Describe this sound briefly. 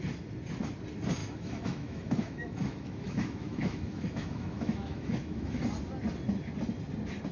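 Loaded Indian Railways BOXN open freight wagons rolling past at close range, their wheels knocking over the rail joints in a continuous clickety-clack over a low rumble.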